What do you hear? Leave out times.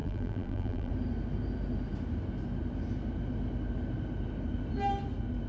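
Melbourne suburban electric train running along the line, heard from on board.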